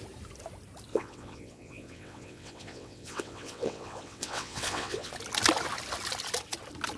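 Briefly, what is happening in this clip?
River water sloshing and splashing around a person wading chest-deep and handling gear in the water, with a few sharp knocks.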